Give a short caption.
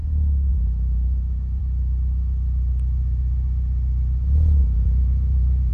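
2021 Ford Bronco engine idling through a newly fitted MBRP cat-back exhaust and being revved in short blips.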